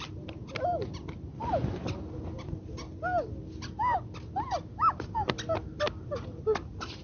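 A toddler's squeaky shoes squeaking with her steps: short squeaks that rise and fall, coming at an uneven walking pace of about one or two a second, with faint clicks in between.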